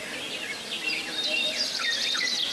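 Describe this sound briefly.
Birds chirping and trilling in bursts, with quick high notes and short falling calls, over a faint steady insect buzz.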